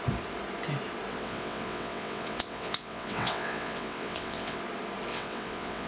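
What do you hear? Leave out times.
Pliers pulling and bending nickel connecting strips off 18650 lithium-ion cells: irregular metallic clicks, snaps and clinks, metal on metal.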